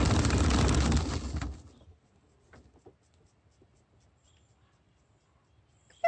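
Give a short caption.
Steady rushing noise of travel along a gravel road, wind and rolling wheels, in two long stretches that each cut off abruptly.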